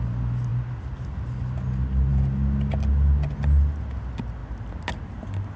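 Husky gnawing a large femur bone, with a few sharp clicks of teeth on bone. Under it a low rumble that shifts in pitch and swells between about one and a half and three and a half seconds in.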